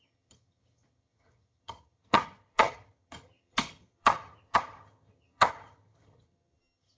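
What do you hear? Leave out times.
Knife chopping fish on a wooden cutting board.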